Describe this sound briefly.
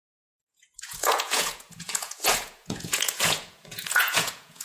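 Thick slime mixed with light clay being squished, folded and stretched by hand, giving sticky crackling and popping sounds.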